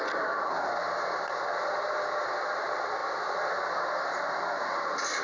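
Steady hum and hiss inside a stationary 213-series electric train as its onboard equipment runs while it waits at a stop. A few sharp clicks cut through it, the loudest about a second in.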